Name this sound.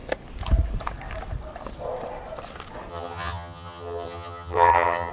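dog eating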